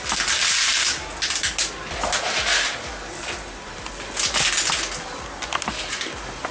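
Hands handling a cut-down plastic water bottle: plastic rustling and crinkling in three short bursts, with scattered small clicks and taps in between.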